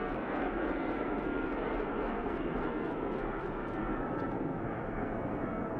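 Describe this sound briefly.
Jet engines of a large fixed-wing aircraft.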